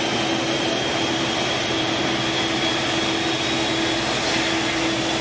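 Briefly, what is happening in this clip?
Fokker 50's turboprop engines running during start-up: a loud, steady turbine whine with propeller noise.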